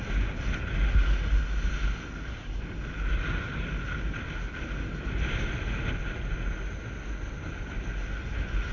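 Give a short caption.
Snowboard sliding over groomed snow with a steady scraping hiss that swells a few times, with wind buffeting the camera's microphone in a low rumble.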